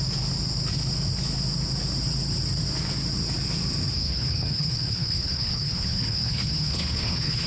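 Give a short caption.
Steady, unbroken high-pitched drone of insects, with a low rumble underneath and scattered light clicks and knocks.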